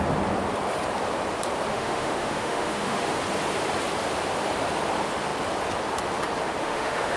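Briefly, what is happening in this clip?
Steady rushing wind on the microphone.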